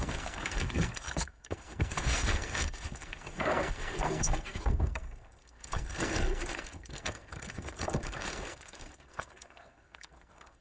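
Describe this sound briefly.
Large vacuum-packed slabs of beef ribs being handled and lifted out of a car trunk.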